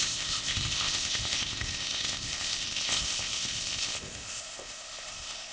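Pieces of wild turkey sizzling as they fry in a stainless steel pot over a campfire, with scattered small crackles. The sizzle eases a little about three and a half seconds in.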